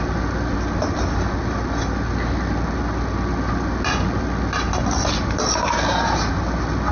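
Metal slotted spoon scraping and clinking in a stainless steel mixing bowl as roasted Brussels sprouts and diced apple are scooped out, with a handful of light clinks in the second half.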